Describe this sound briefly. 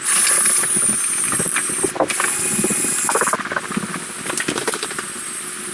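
Small electric motors of Lego Technic models, a crawler excavator and a dump truck, whining faintly in short runs that start and stop several times, with scattered light clicks of plastic gears and tracks.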